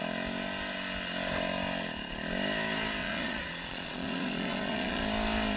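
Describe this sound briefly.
Yamaha WR450F single-cylinder four-stroke dirt bike engine revving up and down in short swells of throttle as the bike crawls over rocks.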